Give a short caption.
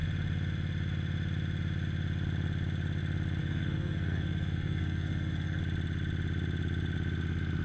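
Indian Scout motorcycle's V-twin engine running at a steady cruise, with no change in pitch or loudness.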